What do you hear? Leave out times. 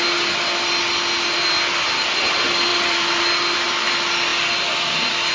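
Makita backpack vacuum running steadily, its motor giving a steady hum and a high whine over the rush of air as its wand and floor tool are worked across a hardwood floor.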